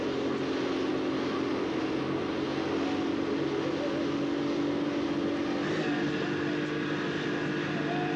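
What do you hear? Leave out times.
Boat engine running steadily under way, heard from on board as a continuous drone.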